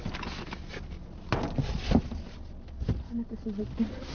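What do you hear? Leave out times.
Cardboard boxes and plastic-wrapped packages being pulled and shifted by hand, with irregular rustling, crackling and dull thuds over a low handling rumble.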